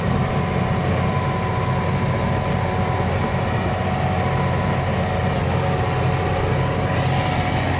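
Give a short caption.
Heavy diesel machine running steadily.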